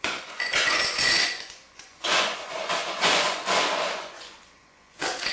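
Ice cubes tipped from a scoop into the glass half of a cocktail shaker, clattering against the glass in about four separate pours with short pauses between them.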